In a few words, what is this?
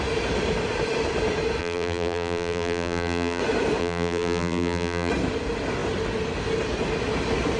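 freight train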